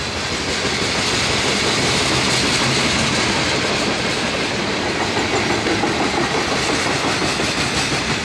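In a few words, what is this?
freight train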